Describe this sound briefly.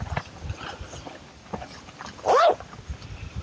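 Nylon hammock tree strap and its metal ring being handled around a tree trunk: scattered light clicks and rustles.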